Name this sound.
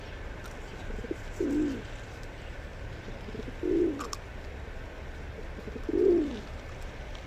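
pigeon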